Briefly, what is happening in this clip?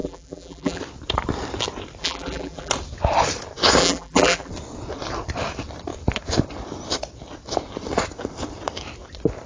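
Close-up eating sounds of a person eating lamb curry and rice by hand: chewing and wet mouth clicks.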